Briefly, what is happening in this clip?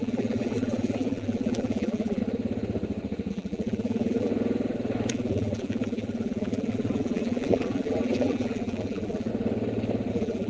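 ATV engine running steadily as the quad crawls down a rocky trail, its pitch sagging briefly a few times. A few sharp clicks are heard over it.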